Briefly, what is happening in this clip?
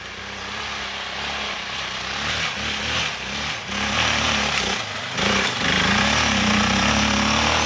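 Quad bike engine drawing nearer.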